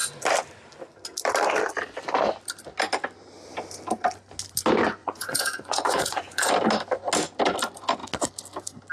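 Steel lifting chains jangling and clinking as they are handled, a quick irregular run of metal-on-metal clinks.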